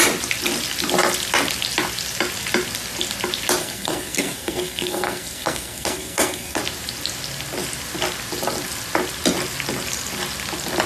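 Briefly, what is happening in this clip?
Garlic and onion sizzling as they sauté in hot oil in a wok, with a spatula scraping and clicking against the pan in irregular strokes as they are stirred.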